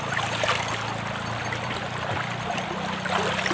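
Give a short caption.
Shallow rocky river flowing and trickling steadily, with a few louder splashes of water scooped up by hand and poured over the head.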